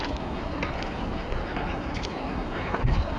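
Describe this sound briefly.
Small ripples lapping against a kayak's hull: many short, irregular splashes and trickles over a steady low rush of wind and water, with a couple of dull knocks.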